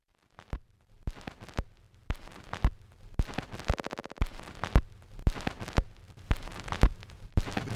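A run of sharp cracks and pops, about two a second, starting about half a second in.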